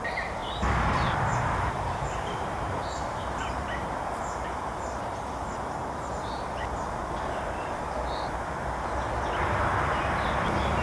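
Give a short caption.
Outdoor garden ambience: insects buzzing over a steady background hiss and low rumble, with scattered short high chirps.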